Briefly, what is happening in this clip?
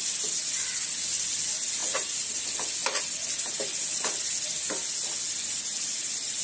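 Onions and tomatoes sizzling steadily in hot oil in a nonstick pan.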